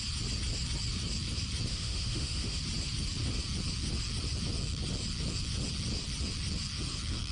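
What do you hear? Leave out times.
Conventional saltwater reel being cranked steadily by hand, its gears whirring and clicking in a regular rhythm, over a loud steady rush of wind noise.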